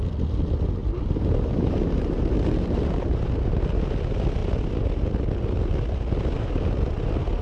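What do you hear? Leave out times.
Loud rushing wind and road noise from a moving car.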